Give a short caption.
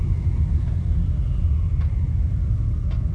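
Steady low industrial machine rumble.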